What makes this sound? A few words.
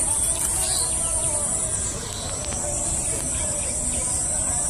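insects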